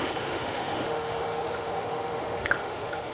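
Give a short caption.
Herring fillets frying in hot oil in a skillet: a steady sizzle with a few sharp clicks or pops.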